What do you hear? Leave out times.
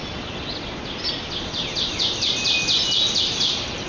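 Songbirds singing in a morning chorus over a steady outdoor hiss.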